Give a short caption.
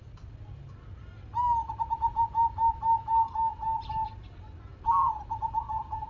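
Zebra dove (perkutut) cooing.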